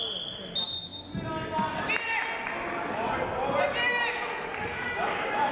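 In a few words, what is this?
whistle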